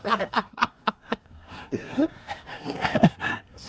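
Men laughing and snickering in short bursts, quieter and more scattered after the first second or so.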